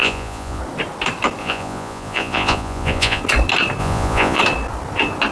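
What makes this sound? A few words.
hand tool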